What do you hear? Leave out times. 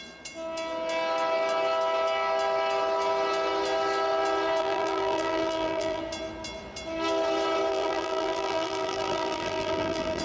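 Loaded freight hopper cars rolling close past, a loud steady rumble of wheels on rail with clickety-clack.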